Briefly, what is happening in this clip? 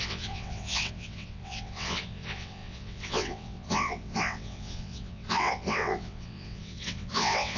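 Hands working soil and pressing plant cuttings into a plastic-lined tray, with scattered small clicks and rustles of soil and plastic.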